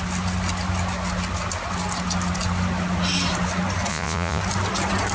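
A guinea pig chewing fresh green hay: a rapid, irregular run of small crunchy clicks, with a brief rustle of the stalks about halfway through. A steady low hum runs underneath.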